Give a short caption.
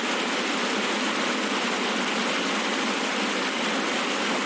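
Pond fountain spraying a jet and a ring of droplets that fall back onto the water: a steady, even splashing hiss that does not change.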